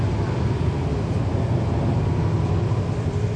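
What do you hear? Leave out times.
NABI 40-foot transit bus with a Cummins ISL9 diesel engine, running steadily.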